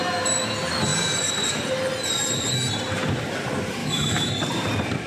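Electric bumper cars running on the rink: a continuous rumbling noise with thin, steady high-pitched whining tones over it.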